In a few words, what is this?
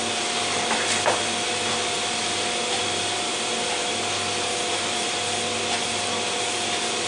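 room tone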